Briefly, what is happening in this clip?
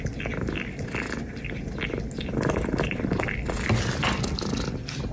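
Persian cat eating soft homemade meat-and-egg cat food from a glass plate.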